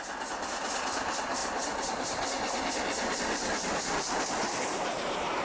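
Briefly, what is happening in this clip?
Passenger train carriages rushing past close by at speed, the wheels clattering rapidly over the rail joints.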